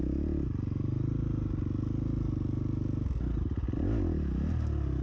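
Dirt bike engine running as the bike is ridden along a trail. It holds steady at first, then in the second half its pitch rises and falls as the throttle is worked.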